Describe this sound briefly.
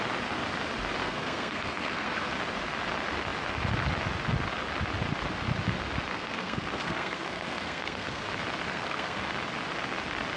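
Steady rain falling on leaves and the ground, an even hiss.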